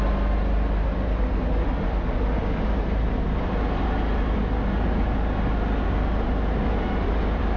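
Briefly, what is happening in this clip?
John Deere X729 tractor's three-cylinder diesel engine running steadily, heard from inside its enclosed cab while the tractor pushes snow with its front blade.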